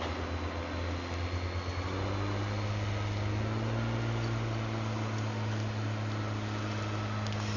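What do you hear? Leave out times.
Diesel engines of heavy forestry machines working, with a skidder hauling a long tree trunk.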